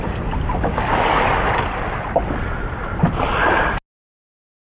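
Wind buffeting the microphone and sea water washing against the side of a small boat, with a couple of sharp knocks in the second half; the sound cuts off to silence about four seconds in.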